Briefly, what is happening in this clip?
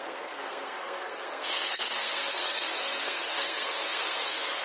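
Hose-fed paint spray gun hissing as primer is sprayed onto a cabinet panel.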